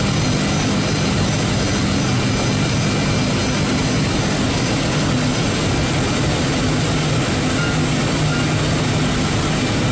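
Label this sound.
CNC router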